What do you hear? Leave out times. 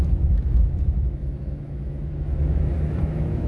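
Car driving, with steady engine and road rumble.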